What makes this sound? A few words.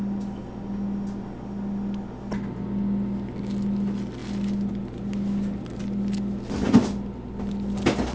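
machine hum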